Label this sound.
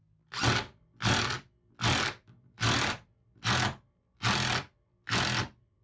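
drill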